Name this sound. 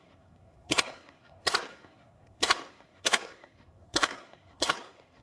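pistol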